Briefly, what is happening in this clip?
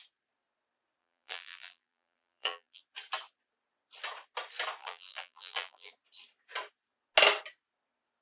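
Metal hand tools and parts clicking and clanking on a garden pulling tractor as it is being taken apart. The knocks are short and irregular.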